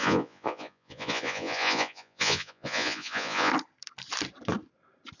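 Crinkling and tearing of plastic wrap and foil trading card packs in irregular bursts as a sealed hobby box is opened and its packs pulled out and stacked.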